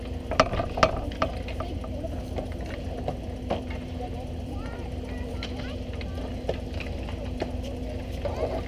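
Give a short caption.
Ice hockey play on an outdoor rink heard close up: scattered sharp knocks of sticks and puck and the scrape of skates, over a steady low hum and rumble.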